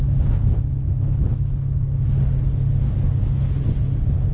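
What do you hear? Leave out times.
Suzuki 50 hp four-stroke outboard running at a steady cruising note under a small boat under way in a choppy sea. Water rushes and splashes past the hull, and wind buffets the microphone.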